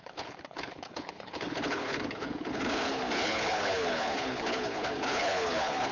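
Trail motorcycle engine firing unevenly in separate pops, then catching about one and a half seconds in and running, revved up and down several times. It is a hard-starting bike.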